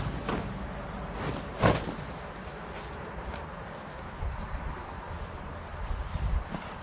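Insects chirring in a steady, high, even trill, with a single knock about one and a half seconds in.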